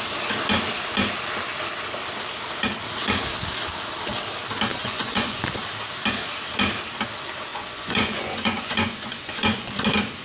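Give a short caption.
Wooden spoon stirring and scraping crumbled umaç dough and flour as they roast in butter and oil in a steel pot: irregular clicks and scrapes of the spoon against the metal over a faint steady sizzle.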